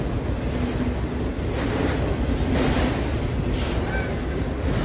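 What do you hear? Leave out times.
Freight train of autorack cars rolling past close by: a steady low rumble of steel wheels on rail.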